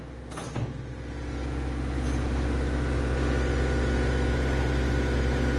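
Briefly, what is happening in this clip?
Chipping hammer breaking hardened concrete out of a steel transit mixer drum, in three long bursts with short pauses between.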